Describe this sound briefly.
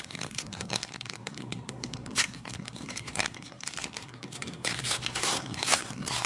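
Foil trading-card pack being torn open and its wrapper crinkled in the fingers.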